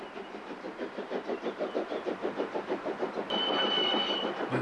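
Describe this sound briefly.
A train running on the rails, the rhythmic clickety-clack of its wheels growing louder.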